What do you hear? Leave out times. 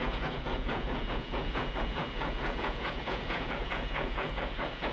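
A train running on rails, its wheels clattering in a quick, even rhythm.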